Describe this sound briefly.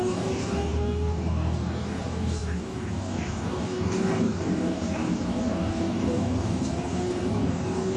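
Volvo B6LE single-deck bus's diesel engine and drivetrain heard from inside the saloon on the move, with road rumble underneath.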